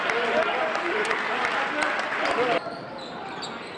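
Basketball game in a gym: shouting voices from the crowd and players over the hall's din, with sharp clicks of the ball bouncing. The sound drops suddenly to a quieter court about three-quarters of the way through.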